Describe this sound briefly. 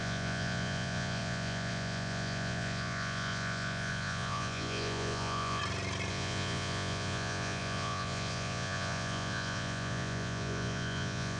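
An engine running steadily at idle, a continuous low hum with no break.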